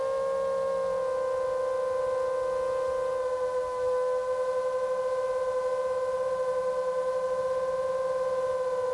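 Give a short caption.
Five-inch FPV quadcopter's four T-Motor F60 Pro II 2207 2500KV motors with tri-blade props, whining steadily at a gentle cruise throttle, heard from the camera on board.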